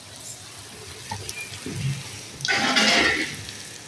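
Mango and capsicum pickle in oil sizzling faintly in a pot just taken off the fire, still bubbling from its own heat, with a louder hiss lasting about a second midway.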